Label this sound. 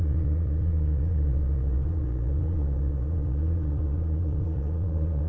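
machine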